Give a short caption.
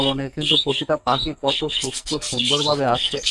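A colony of budgerigars chattering and chirping without a break, many birds at once.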